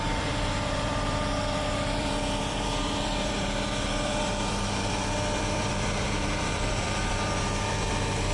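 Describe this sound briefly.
Diesel engine of a mobile crane running steadily while the crane lifts a sailboat in its slings.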